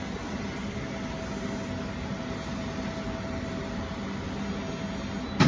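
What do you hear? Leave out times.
Jewelry laser welding machine humming steadily while its power supply starts up.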